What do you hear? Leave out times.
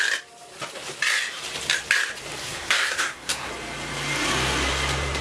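Plastic sheeting and stretch film crackling and scraping in short bursts as a long wrapped package is handled on a tiled floor.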